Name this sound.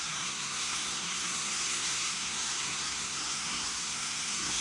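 steam locomotive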